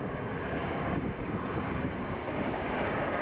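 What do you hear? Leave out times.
Jet engines of a rear-engined twinjet airliner at take-off power on the runway.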